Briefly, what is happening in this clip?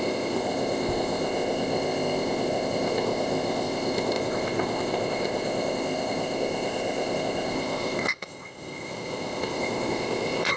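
A camping gas stove burner hisses steadily under a small aluminium cook pot.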